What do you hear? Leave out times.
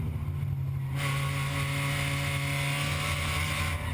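Spec Miata's four-cylinder engine heard from inside the cabin at racing speed, revs rising under throttle and dipping briefly several times as the driver lifts for corners.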